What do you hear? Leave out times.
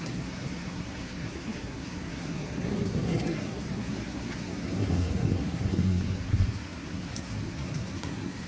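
Rain falling steadily through a thunderstorm, with thunder rumbling.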